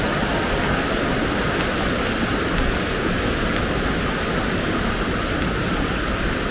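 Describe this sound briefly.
Steady rushing of a river, an even noise with no change in level.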